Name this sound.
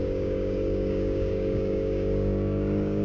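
car engine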